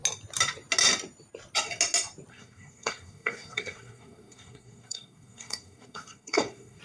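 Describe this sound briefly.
Someone eating instant noodles: chewing and slurping, with chopsticks and a spoon clicking against a glass bowl and plate in short sharp taps.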